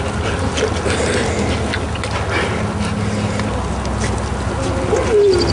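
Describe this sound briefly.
English Mastiff chewing a raw pork butt, with a few sharp clicks.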